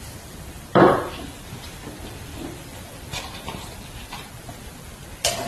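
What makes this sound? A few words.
hair dryer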